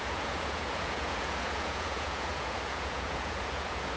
蛤板灣, Hsiao Liouciou Island - At the beach
Sound of the waves, At the beach
Zoom H2n MS +XY